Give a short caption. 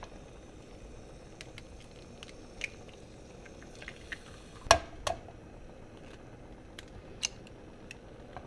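Eggs being cracked on the rim of a metal saucepan.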